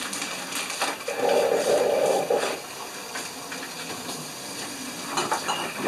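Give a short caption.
Drip coffee maker brewing.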